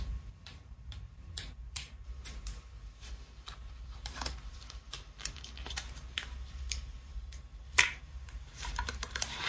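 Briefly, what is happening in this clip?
Clear plastic protective cover being pried and peeled off a smartwatch by hands in nitrile gloves.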